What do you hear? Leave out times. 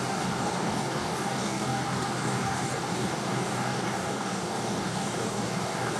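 Auster light aircraft's piston engine and propeller running in flight, a steady drone with an even rush of air noise.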